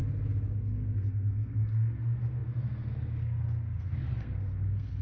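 A steady low rumble with a slightly wavering pitch and a few faint ticks.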